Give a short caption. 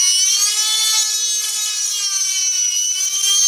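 High-speed handheld rotary tool drilling through the sheet-metal firewall of a Chevy S10, its motor whine sagging and recovering in pitch as the bit bites.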